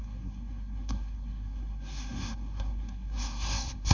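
Cardboard sleeve being slid off a smartphone box, giving a soft scraping hiss twice, then two sharp knocks near the end as the sleeve is set down on the table.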